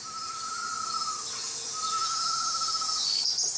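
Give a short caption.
Rainforest ambience from a film soundtrack, heard through a TV speaker.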